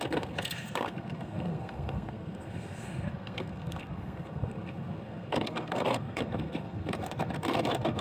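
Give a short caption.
A clear plastic bottle crackling and scraping against wet rock as it is handled, in two spells of dense sharp crackles with a lull between, over a steady low rumble.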